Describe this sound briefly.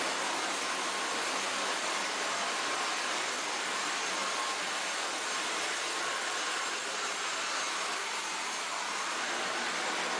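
Steady, loud rushing whine of aircraft turbine engines running on an airport ramp.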